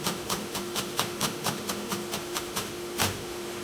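Felting needle tool stabbing rapidly into a small tuft of wool on a burlap-covered felting pad: a steady run of light clicks, about four a second, ending with one louder click a little after three seconds as the tool is pushed into the pad and left standing.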